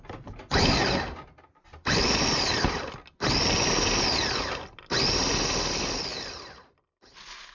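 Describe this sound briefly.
Small electric food processor whizzing walnuts in four short pulses, the motor's whine rising as each pulse spins up and falling as it stops. A few clicks come just before the first pulse.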